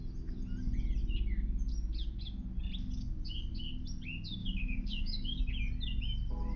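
Several songbirds singing together, a dense run of quick, varied chirps, trills and whistles, over a low steady drone. Near the end, clear steady higher tones join in.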